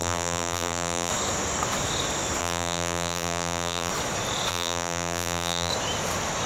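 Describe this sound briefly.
Steady high-pitched insect chorus of crickets or similar insects, with short chirps coming in now and then.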